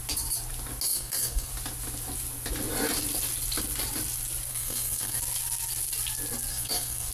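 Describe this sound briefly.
Chopped ginger sizzling in oil in a carbon steel wok, with a metal spatula scraping and clinking against the pan as it is stirred.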